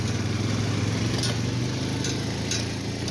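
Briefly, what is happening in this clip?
Small gasoline engine of a Harbor Freight water pump running steadily at a constant speed.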